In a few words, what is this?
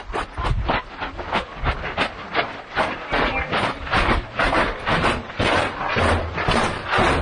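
footsteps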